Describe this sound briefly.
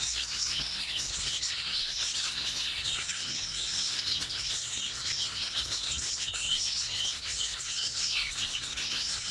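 Bird-lure recording of many small songbirds chirping and twittering at once, a loud, dense chorus of rapid high calls overlapping without pause.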